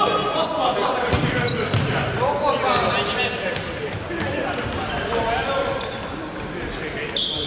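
Indoor futsal game sound in an echoing sports hall: players calling to one another, with ball thuds on the wooden floor. A short high squeak comes near the end.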